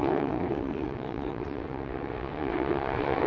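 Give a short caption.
RNLAF F-16 fighter's Pratt & Whitney F100 turbofan running under display power as the jet manoeuvres overhead, a continuous loud jet roar.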